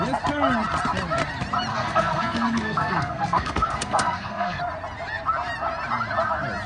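A huge flock of geese calling all at once: countless overlapping honks in a steady, unbroken chorus.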